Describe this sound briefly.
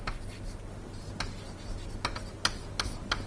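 Chalk writing on a chalkboard: a faint, irregular run of short taps and scratches as figures and letters are written.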